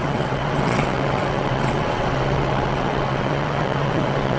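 Railway station platform ambience: a steady low hum over an even rumble, with a few faint clicks about one to two seconds in.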